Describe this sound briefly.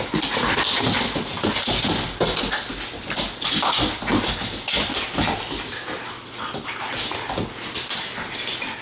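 Standard poodle puppies playing, with small puppy vocal sounds over irregular scrabbling and clicking of paws and claws on a wooden floor.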